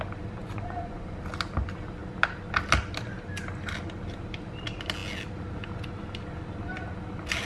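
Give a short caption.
Handling sounds of a metal spoon and a plastic gochujang tub: scattered clicks, taps and short scrapes as the lid is opened and chilli paste is spooned out.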